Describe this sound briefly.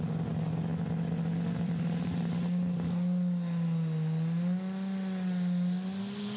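Light super stock pulling tractor's turbocharged diesel engine running loud under load.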